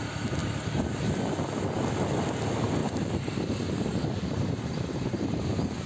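Motorcycle on the move on a rough dirt road: a steady mix of engine and rushing wind noise.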